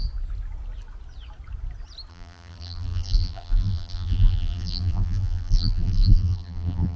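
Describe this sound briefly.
Small songbirds singing repeated high trills and chirps over the running water of a fast-flowing shallow stream.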